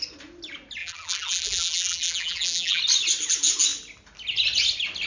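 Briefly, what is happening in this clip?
A flock of budgerigars chattering and chirping: dense, fast warbling in long bouts, with a few short lulls between them.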